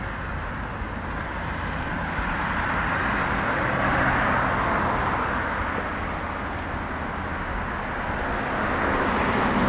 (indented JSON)
{
  "title": "Limerick City, Co. Limerick, Ireland - Walking along Condell Road",
  "date": "2014-07-18 14:35:00",
  "description": "heavy road traffic. walking on the raised footpath between the road and River Shannon. Interesting to note the difference in amplitude envelopes between vehicles approach from front or back. Faint seagulls on the left.",
  "latitude": "52.66",
  "longitude": "-8.65",
  "timezone": "Europe/Dublin"
}